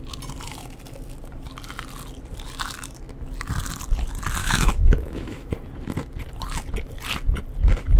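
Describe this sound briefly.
A person eating close to the microphone: crunchy bites and chewing of pizza and onion rings, with many short crunches and mouth clicks.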